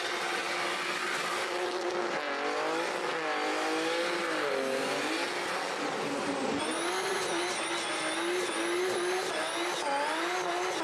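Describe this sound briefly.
Drift cars' engines revving hard and dropping back again and again, with the tyres squealing as they slide sideways.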